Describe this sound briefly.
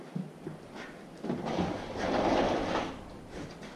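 Gear oil being poured from a can into an open milling-machine feed gearbox.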